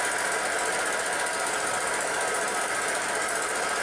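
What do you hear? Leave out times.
Film projector running steadily, a continuous mechanical clatter from the shutter and film advance.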